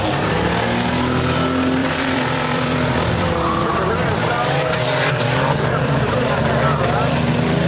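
A field of race cars running laps on a dirt oval, many engines overlapping and rising and falling in pitch as they pass.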